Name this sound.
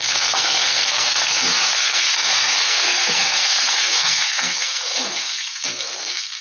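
frying oil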